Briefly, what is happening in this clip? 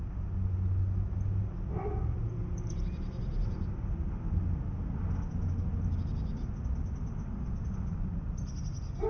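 Backyard birds chirping in short, high notes over a steady low rumble. Three brief, louder, lower calls stand out.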